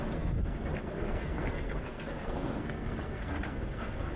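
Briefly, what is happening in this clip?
Outdoor road noise with a motor vehicle passing.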